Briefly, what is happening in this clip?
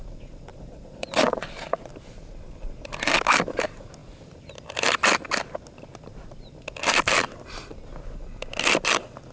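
Knife slicing a vegetable on a plastic cutting board.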